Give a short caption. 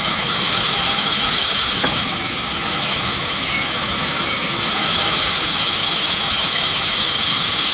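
Sawmill machinery running with a steady, loud, high hiss, with a few faint clicks.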